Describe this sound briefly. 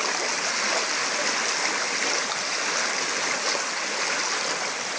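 Shallow stream running over a stony, pebbly bed, with water rushing through a small riffle; a steady, even sound that holds throughout.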